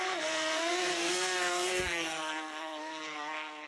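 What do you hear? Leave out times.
Quad bike (ATV) engine running at high revs, its pitch wavering up and down as it is driven hard.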